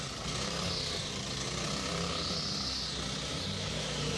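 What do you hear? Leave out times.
Honda GX35 four-stroke engine of a multi-tool brush cutter running at high speed while its nylon-line trimmer head cuts grass. A high whine swells and fades several times as the line sweeps through the grass.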